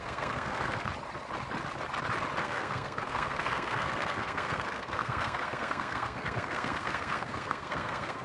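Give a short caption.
Shantiniketan Superfast Express passenger train running along the line: a loud, steady rush of running noise from the wheels on the rails, unbroken and without pause.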